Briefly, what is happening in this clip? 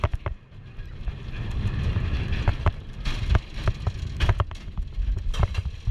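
Bobsled roller coaster car running down its open trough: a continuous low rumble and rattle from the wheels, with frequent knocks and clatters as the car jolts through the banked curves.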